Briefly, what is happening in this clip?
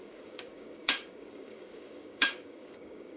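Hand hammer striking a red-hot steel knife blade on an anvil, each blow with a short ringing note.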